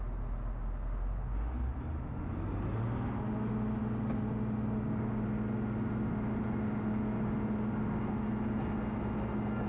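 Diesel engine of a Cat 953C track loader picking up speed about two to three seconds in, then running steadily at higher revs.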